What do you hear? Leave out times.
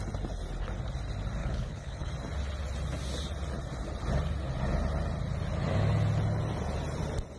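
KamAZ truck's diesel engine running under load as the truck ploughs through deep slush and snow, with slush churning around the wheels and wind buffeting the microphone.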